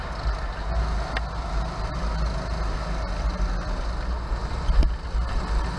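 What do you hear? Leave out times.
Kart engine running on the track, heard from on board in a pack of other karts: its note falls away early as the kart eases off through a turn.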